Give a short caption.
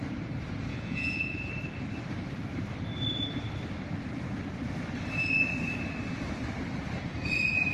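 Intermodal freight train rolling through the station.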